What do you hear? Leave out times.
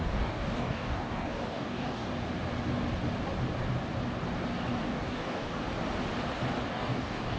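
Ocean surf breaking on a sandy beach: a continuous, steady rush of waves, with wind buffeting the microphone.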